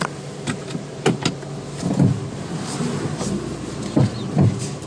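Suzuki Swift's brakes giving a series of short knocks, about eight in all, the loudest about two seconds in and twice just after four seconds, as the car brakes while creeping forward. The noise comes only when braking at low speed with the steering turned left or right, not with the wheels straight.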